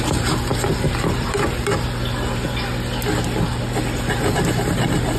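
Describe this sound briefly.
A plastic spatula scraping and clicking against a skillet as it is slid under a pancake frying in oil.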